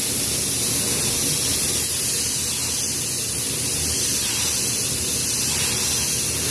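Gravity-feed spray gun spraying paint: a steady hiss of compressed air and atomised paint that cuts off suddenly near the end.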